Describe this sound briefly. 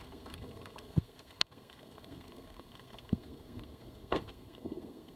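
Scattered raindrops striking close to the microphone: a handful of sharp, irregular taps over a low, steady background noise, the first drops of an approaching thunderstorm.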